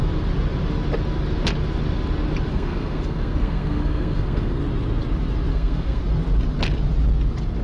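Steady low rumble of a car driving, heard from inside the cabin, with two brief sharp clicks about a second in and about six and a half seconds in.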